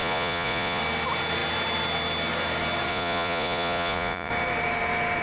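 A steady machine whirr with several constant tones running under it. The top of the hiss goes dull about three-quarters of the way through while the loudness holds.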